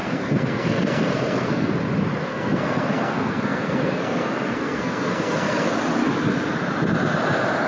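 Cars and a van driving past one after another on an open road: a steady rush of tyres and engines, with wind buffeting the microphone in short thumps about a second in and again near the end.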